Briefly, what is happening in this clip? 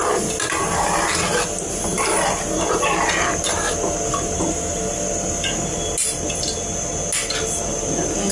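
Kitchen utensils clinking and knocking against pots and dishes, with scattered short clatters, including metal tongs working in a cooking pot.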